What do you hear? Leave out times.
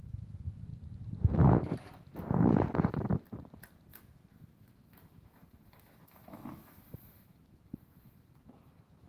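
Small plastic Lego pieces clicking and rattling as they are handled and fitted together.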